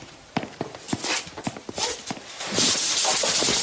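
Scattered light footsteps and knocks, then from about two and a half seconds in a steady scratchy rubbing at a chalk blackboard.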